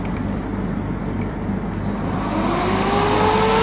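Dell desktop computer's cooling fans running with a steady whoosh, then from about two and a half seconds in a whine rising in pitch as a fan spins up and levels off near the end: the machine powering up once the power-supply wire is bridged and its power light shows green.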